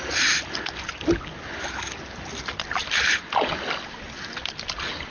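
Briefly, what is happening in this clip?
Double-bladed paddle strokes from a Swell Watercraft Scupper 14 sit-on-top kayak: blades dipping, splashing and dripping in calm water in an irregular rhythm.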